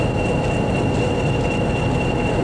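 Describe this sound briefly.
Class 40 diesel locomotive running, a steady high whistle over the engine's hum.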